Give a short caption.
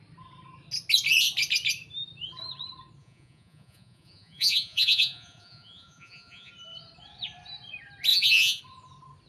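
Lovebirds giving their long chattering 'ngekek' call.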